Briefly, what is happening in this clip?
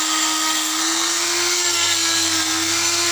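Electric die grinder with a buffing head running steadily against the rubber of a truck inner tube, buffing the area around the puncture ready for vulcanizing.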